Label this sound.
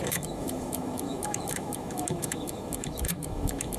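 clock escapement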